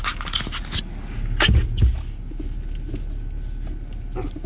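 A scraping rustle, then two low clunks about a quarter second apart as the transfer-case lever of a 2019 Jeep Wrangler Rubicon is handled. Under it all runs the steady low hum of the engine.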